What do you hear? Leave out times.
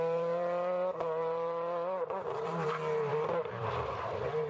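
Renault Clio R3 rally car's 2.0-litre four-cylinder engine driven hard: revving up through the gears, its pitch climbing and dropping at each shift, with a few short lifts off the throttle.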